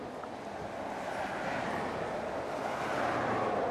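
Steady rush of motorway traffic noise, swelling as a vehicle passes about two to three seconds in.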